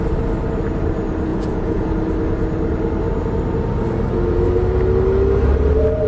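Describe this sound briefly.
Volvo B7R coach heard from inside the cabin while driving: its rear-mounted Volvo D7C six-cylinder turbo diesel runs with a low rumble and a steady whine.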